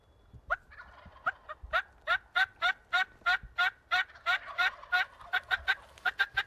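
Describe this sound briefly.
Turkey yelping.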